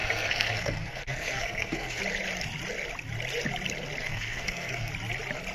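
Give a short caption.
Flowing stream water heard underwater.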